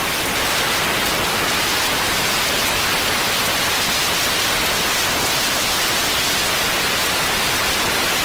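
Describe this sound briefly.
Loud, steady static hiss with no change in level and no other sound heard through it.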